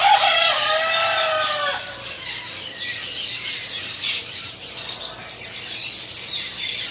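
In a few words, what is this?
rooster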